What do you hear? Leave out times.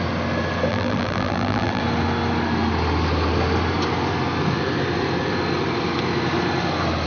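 Caterpillar D6D bulldozer's six-cylinder diesel engine running under load as it works dirt, a steady low drone.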